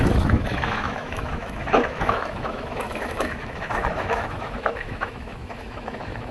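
Giant Trance X 29 full-suspension mountain bike rolling down a loose gravel and rock track. The tyres crunch over stones and the bike clicks and rattles sharply as it hits rocks, over a low wind rumble on the microphone that is strongest in the first second.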